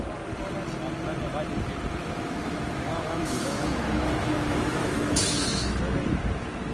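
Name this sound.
vehicle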